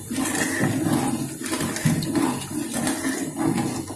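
A wooden spatula stirs milk in a saucepan, the milk swishing and the spatula scraping the pan in repeated strokes, as sugar is stirred in to dissolve.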